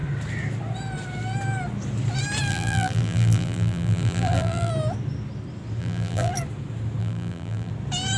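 Tabby kittens meowing: about five high, separate calls spread over several seconds, over a steady low hum.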